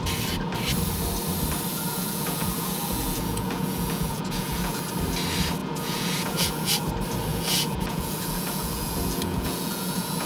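Airbrush spraying paint onto resin garage kit parts: a steady hiss that cuts out for a moment every second or so as the trigger is eased, with a few louder spurts a little past the middle, over a steady low hum.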